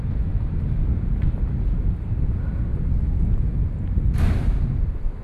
Jinzhou St., Taipei City - walking in the Street
walking in the Street, Various shops voices, Traffic Sound
Please turn up the volume a little. Binaural recordings, Sony PCM D100+ Soundman OKM II